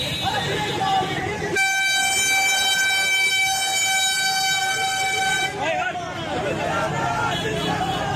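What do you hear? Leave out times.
Vehicle horn honking amid street crowd noise.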